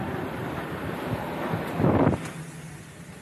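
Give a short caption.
Bus engine idling with a steady low rumble while people board.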